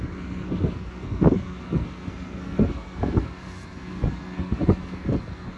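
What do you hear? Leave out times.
Wind buffeting the microphone in irregular gusts over a steady engine hum.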